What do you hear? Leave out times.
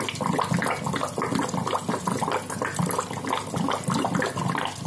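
Aquarium bubbler gurgling in the tank water: a steady, irregular stream of bubbles.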